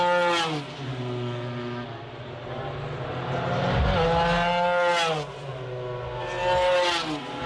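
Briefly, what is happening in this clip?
1000cc four-cylinder MotoGP racing motorcycles passing one after another at full throttle, several separate flybys. Each engine's pitch climbs as it accelerates and drops sharply as the bike goes past.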